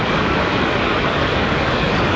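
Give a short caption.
A steady rushing noise.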